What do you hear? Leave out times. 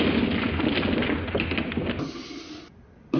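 Marbles pouring out of a toy dump truck's tipping bed into a shallow tray.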